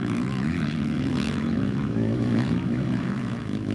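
Several sidecarcross outfits' motorcycle engines racing, their pitch rising and falling as the throttles open and close, with a short lull about three and a half seconds in.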